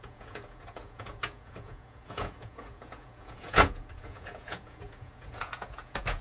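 Plastic clicks and knocks as a cassette-recorder boombox's housing is handled and turned over on a workbench, with one sharper knock about four seconds in.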